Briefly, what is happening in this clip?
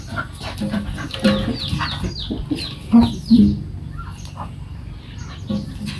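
A dog play-fighting with a young macaque, giving short low dog sounds.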